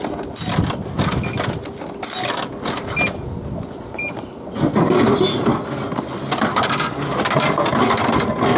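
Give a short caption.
Coins clinking into a drink vending machine.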